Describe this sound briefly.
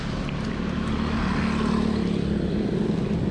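Road traffic close by: motor vehicle engines running steadily over road noise.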